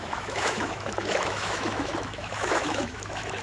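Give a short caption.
Shallow floodwater sloshing and splashing irregularly as people wade and move through it.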